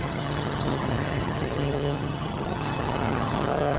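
Steady low rumble of a car moving slowly in traffic, engine and road noise heard from inside the cabin, with other vehicles passing close by.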